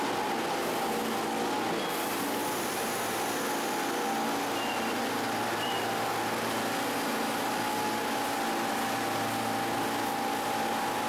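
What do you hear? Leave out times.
Pullman-Standard R46 subway train at an underground station platform, running loud and steady. It comes in and stands with a steady hum.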